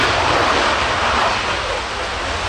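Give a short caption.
Panavia Tornado's twin RB199 turbofan engines running at high power as the jet rolls down the runway.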